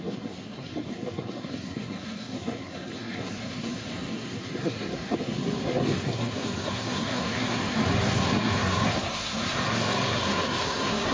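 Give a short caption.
CSX freight train passing close under power: the lead diesel locomotives' engines run loud, with a stream of sharp clicks from the wheels on the track.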